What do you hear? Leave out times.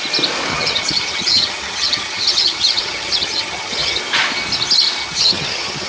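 Outdoor ambience with birds chirping, a steady stream of short high notes.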